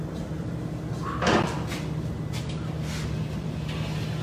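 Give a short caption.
Metal sheet pan slid onto an oven rack.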